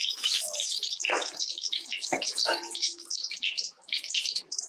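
Whole tomatoes deep-frying in hot oil, a crackling sizzle that thins out near the end, with a couple of short knocks.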